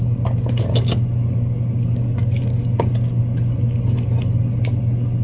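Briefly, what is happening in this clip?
Large prawn shells cracking and clicking as they are peeled and pulled apart by hand, with chewing, over a steady low hum.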